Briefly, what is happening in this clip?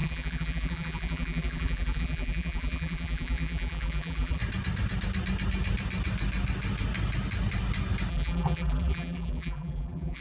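Campagnolo Bora Ultra 50 freehub clicking as the rear wheel freewheels and coasts down on its CULT ceramic-bearing hub. It starts as a fast, continuous buzz of clicks that slowly spreads into separate clicks, further and further apart.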